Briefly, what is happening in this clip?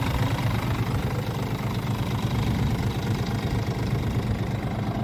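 Scania R truck's diesel engine idling steadily, heard close up at the engine.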